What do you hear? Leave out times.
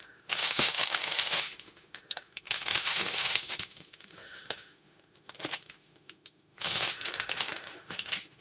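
Thin clear plastic bags of diamond painting drills crinkling as they are handled, in about five short bursts with pauses between.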